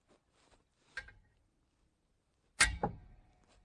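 A heavy splitting maul strikes a wrench fitted on a seized truck lug nut to shock it loose. A lighter metal knock comes about a second in, then a loud metallic clang with a quick second hit, and a ringing that fades.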